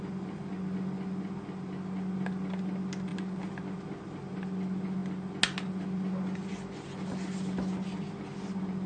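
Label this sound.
electrical hum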